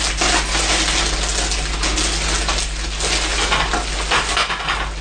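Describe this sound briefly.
Clear plastic packaging bag crinkling and rustling as the wrapped metal frame of a bike rack is handled and lifted.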